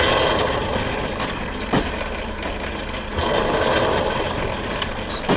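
Clay brick-making machine running with a steady engine drone, and a sharp metallic clank three times. Twice a louder rush of noise swells up and fades away.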